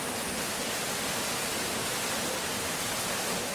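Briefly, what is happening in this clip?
Waterfall plunging into a rock pool, a loud steady rush of water.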